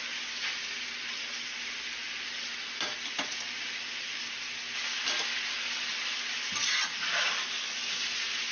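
Chicken and vegetables sizzling steadily in a wok, a little louder from about five seconds in, while a metal spatula stirs them, scraping and knocking against the pan now and then.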